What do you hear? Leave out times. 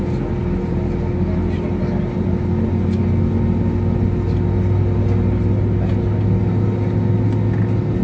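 Airbus A321's IAE V2500 engines running at low ground thrust, heard from inside the cabin over the wing: a steady drone with a constant hum.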